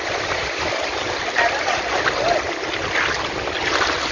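Shallow seawater splashing and trickling as a perforated metal sand scoop is dipped and lifted, the water draining out through its holes.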